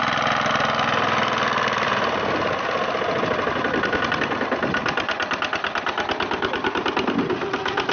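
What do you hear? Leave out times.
Single-cylinder diesel engine of a two-wheel walking tractor chugging under load while it pulls a trailer of rice sacks through mud.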